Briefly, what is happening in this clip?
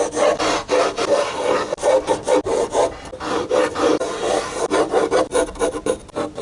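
Graphite pencil scratching on drawing paper: quick, irregular sketching and hatching strokes, with a few short quieter pauses.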